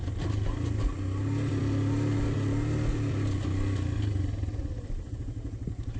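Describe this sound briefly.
Honda TRX125 quad's single-cylinder four-stroke engine running under throttle as it pulls away and changes up through the gears.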